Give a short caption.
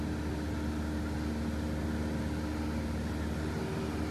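Cessna 172 Skyhawk's four-cylinder piston engine and propeller droning steadily in flight, heard from inside the cabin.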